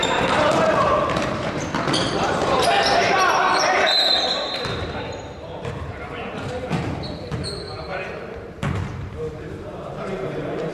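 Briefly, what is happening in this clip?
Basketball game in a gym: a ball bouncing on the hard court and players and spectators shouting, echoing in the large hall.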